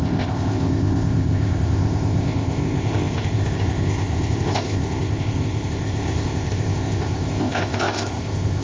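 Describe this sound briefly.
Heavy earthmoving machine's diesel engine running steadily, its pitch shifting a few times. Several short, sharp knocks break through over it.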